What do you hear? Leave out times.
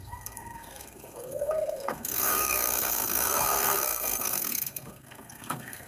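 Fat bike's rear wheel spinning free after being turned by the pedal crank, its freewheel ratchet clicking and the chain running, with no tyre rubbing on the fender.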